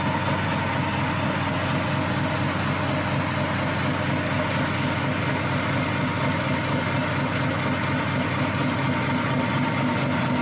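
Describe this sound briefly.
RC Scania R730 model truck's sound module playing a simulated V8 engine idle through its small speaker.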